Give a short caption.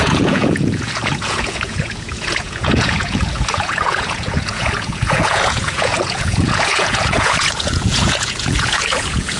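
Shallow water splashing and sloshing in uneven bursts, as when water is stirred and scooped by hand in search of fish.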